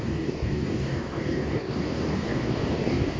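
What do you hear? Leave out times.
Motorcycle running steadily on the road, heard through a chest-mounted phone's built-in microphone with wind and road noise.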